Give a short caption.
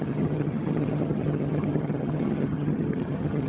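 Wind buffeting the microphone on a moving boat: a steady low rushing rumble with no distinct strokes or tones.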